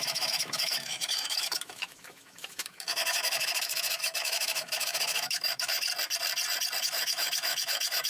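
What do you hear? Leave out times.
A hand file rasping on the steel blade in fast, even strokes.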